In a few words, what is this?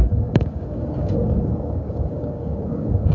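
wind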